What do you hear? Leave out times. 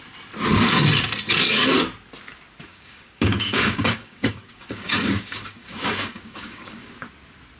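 Irregular clanks, scrapes and clicks of metal being handled and worked with a hand wrench: a rusty old car brake drum and wheel hub being shifted on a workbench and turned in a vise. The sounds come in short bursts separated by pauses.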